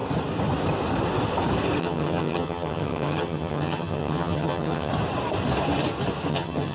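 Indian Railways passenger coaches rolling past at speed: a steady rumble of wheels on rail, with sharp clicks as the wheels cross the rail joints.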